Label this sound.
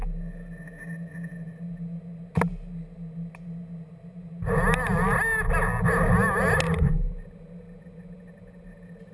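robot arm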